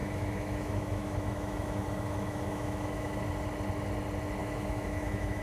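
A machine running steadily: a constant hum with a steady pitched tone over a low rumble.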